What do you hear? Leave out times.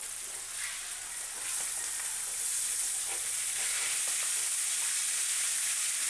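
Two whole fish sizzling as they fry in a wok of hot oil, with occasional light clicks of metal tongs against the pan as the fish are turned.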